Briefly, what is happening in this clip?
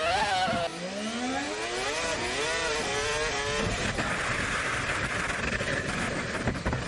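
Formula One turbo V6 hybrid engines heard from the onboard camera. The engine pitch climbs and drops sharply at each upshift.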